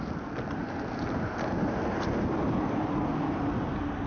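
A motor vehicle's engine running, heard as a loud rumbling noise with a steady hum that swells about halfway through.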